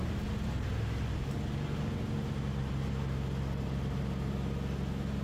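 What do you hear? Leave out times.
Cabin sound of a New Flyer XDE60 articulated diesel-electric hybrid bus.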